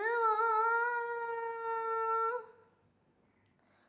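A solo singer's voice holds one long high note, unaccompanied, with a slight lift in pitch just after the start before settling steady. It stops about two and a half seconds in, leaving near silence.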